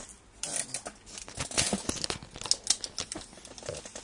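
Clear plastic on the TV crinkling and crackling as it is handled and pulled, a run of irregular rustles and sharp crackles.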